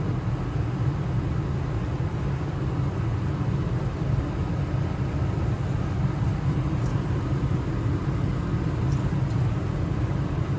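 2003 Ford F-150's engine idling steadily, warm at normal operating temperature.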